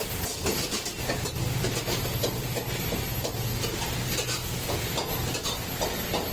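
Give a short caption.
Steel ladle scraping and clattering against a karahi wok as mutton sizzles over a high gas burner flame: a steady rush of noise with frequent short clicks.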